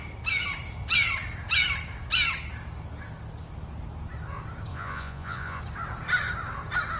Soundscapes > Nature
Red shoulder hawks 02/27/2024
Sound of red shoulder hawks